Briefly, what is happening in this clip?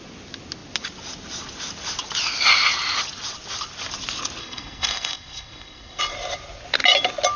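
Camp cooking gear being handled: scattered rustling, metallic clicks and clinks as a gas canister stove and a metal pot are put together, with long quiet pauses between.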